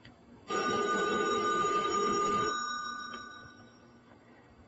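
Landline telephone ringing: one ring that starts under a second in, holds for about two seconds, then dies away over the next second or so.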